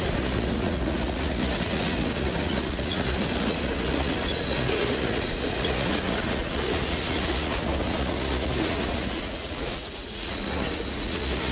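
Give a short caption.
Freight cars of a long mixed freight train rolling past close by: a steady low rumble of steel wheels on the rails, with clickety-clack as the wheels cross the rail joints.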